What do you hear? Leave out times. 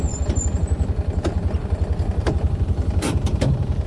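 A vehicle engine idling.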